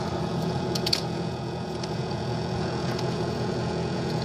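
Steady hum of a running space heater, with two or three light metallic clicks about a second in from tools on the snowblower's gearbox housing.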